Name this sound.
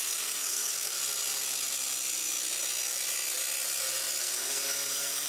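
angle grinder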